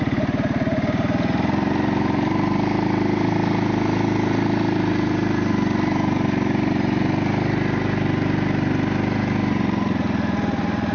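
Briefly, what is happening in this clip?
Segway Snarler 570 ATV's single-cylinder engine running steadily while the quad rides along a gravel forest track, its pitch shifting only a little.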